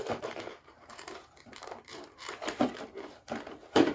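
Plastic and cardboard doll-accessory packaging being handled and pulled apart: crinkling and tearing with many small clicks, and one louder sharp crack about four seconds in.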